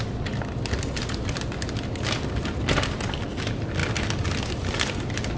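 Clear plastic plant sleeve crinkling in irregular crackles as it is handled around a potted orchid.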